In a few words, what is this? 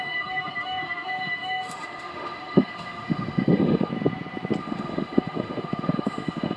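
crossing bell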